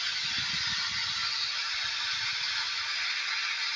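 Spatula stirring and scraping fried potato pieces and spice paste around a metal pan while frying the masala down. A quick, irregular run of scrapes stops about three seconds in, over a steady hiss.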